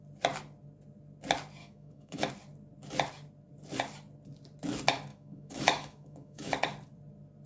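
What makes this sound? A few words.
knife chopping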